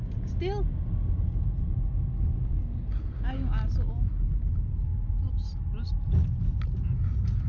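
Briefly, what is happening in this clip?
Steady low rumble of a car being driven, heard inside the cabin, with tyre noise from a wet road. Brief snatches of a voice come and go over it.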